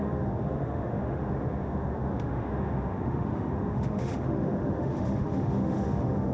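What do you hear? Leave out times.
Propeller engines of a Hunter UAV, a twin-engine push-pull drone, droning steadily on its landing approach.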